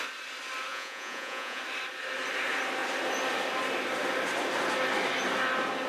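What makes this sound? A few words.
freight train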